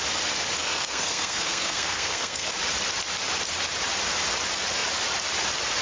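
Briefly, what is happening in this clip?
Steady downpour of rain, a dense even hiss of falling drops.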